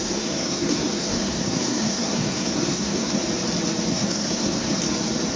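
Vegetables stir-frying in coconut oil in a pan: a steady sizzling hiss, with a low steady hum under it.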